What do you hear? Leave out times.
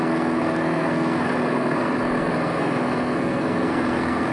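Piper Cherokee 180's four-cylinder Lycoming O-360 engine and propeller heard from inside the cockpit in flight: a loud, steady drone that holds an even pitch.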